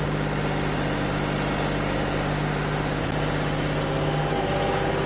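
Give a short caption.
Kioti NS6010 HST compact tractor's diesel engine running steadily while the tractor drives and works the front loader.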